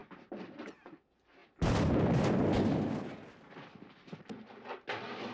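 Dynamite explosion about one and a half seconds in: a sudden loud bang that rolls on and dies away over about a second and a half, blowing open the express car's safe. Faint scuffs and knocks come before it.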